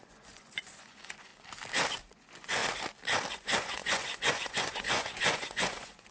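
A quick series of rustles, about three a second, soft at first and growing louder from about one and a half seconds in.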